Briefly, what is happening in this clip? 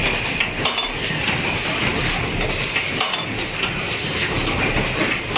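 Double-station crimped paper baking-cup forming machine running.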